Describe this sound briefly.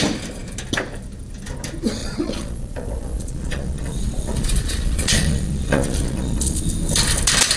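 Scattered knocks, taps and clicks of repair work on a large door.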